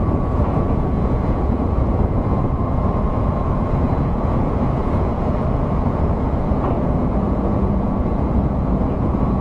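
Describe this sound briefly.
Odakyu 1000 series electric train running at a steady speed, heard from inside car DeHa 1311.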